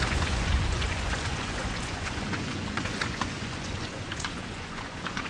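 Rain falling, with many single drops striking a hard surface among the steady hiss, gradually fading out.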